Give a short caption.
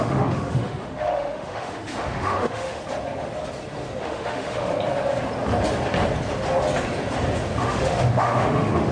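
Bowling alley in play.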